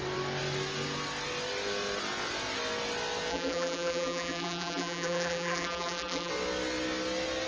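Carbureted Chevrolet SB2 small-block V8 race engine running hard on an engine dynamometer during a dyno pull, its pitch climbing slowly and steadily as the revs rise.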